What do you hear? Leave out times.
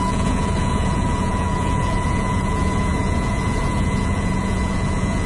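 Steady aircraft engine and cabin noise with a constant high whine, as heard from inside an aircraft filming from the air.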